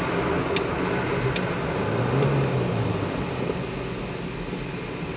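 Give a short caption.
Steady mechanical noise of an automatic car wash, heard from inside the car as it rolls out.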